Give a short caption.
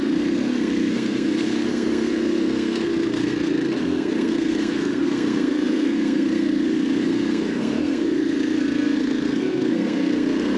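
KTM 500 EXC dirt bike's single-cylinder four-stroke engine running under load, its pitch rising and falling as the throttle is worked.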